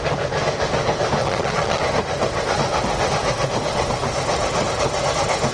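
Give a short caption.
Saxon IK narrow-gauge steam locomotive.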